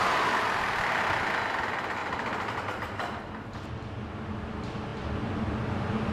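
Dyno diesel engine shutting down as the PowerHalt air intake shut-off valve closes and chokes off its air: the intake rush and engine note fade away over about three seconds. A few sharp clicks follow, and a low hum builds again near the end.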